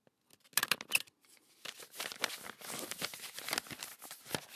Office File Folder
akten, aktenordner, equipment, fax, file-folder, files, handling, home-office, office, ordner, paper, sort-by, staples, work